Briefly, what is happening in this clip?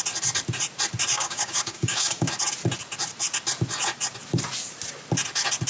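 Handwriting on paper: a writing tip scratching and tapping out short, irregular strokes, faint throughout.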